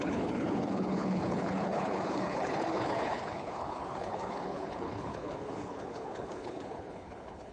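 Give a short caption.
A 5-inch gauge ride-on miniature train running on its track, its wheels rumbling and clicking over the rails.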